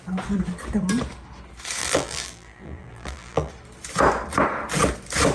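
Chef's knife chopping green onions on a cutting board: sharp, even strokes about two and a half a second, starting a little over three and a half seconds in. Before that, a few quieter knocks of handling on the counter.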